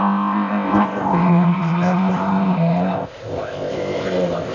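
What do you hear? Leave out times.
Rally car engine held at high revs.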